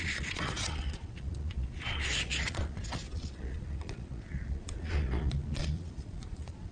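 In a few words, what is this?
paper booklet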